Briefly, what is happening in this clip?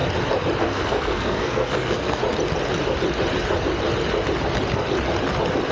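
Model train running along the layout's track, heard from a car riding in the train: a steady rolling rattle of wheels on the rails with a wavering hum.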